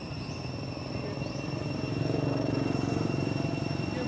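Steady high-pitched insect drone, with a low rumble that swells about two seconds in.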